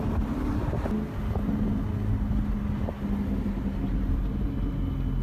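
V8 car engine running at a steady cruise, heard from inside the cabin with road and wind noise and a few light clicks.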